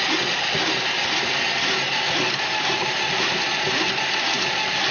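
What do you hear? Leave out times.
Electric drain-cleaning machine running steadily while clearing a plugged kitchen sink drain.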